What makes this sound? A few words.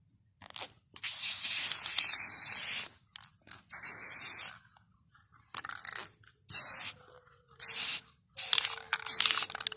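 spray can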